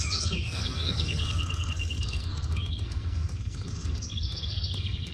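Wild songbirds calling: scattered high chirps, a short trill about one and a half seconds in, and a quick run of chirps near the end, over a steady low outdoor rumble.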